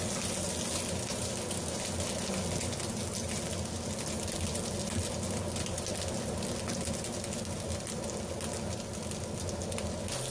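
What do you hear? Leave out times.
French toast (egg-soaked bread) sizzling and crackling as it fries in a hot stainless steel pan.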